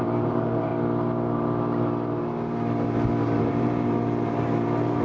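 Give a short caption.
Motorboat engine running steadily at cruising speed, a constant drone with water rushing along the hull.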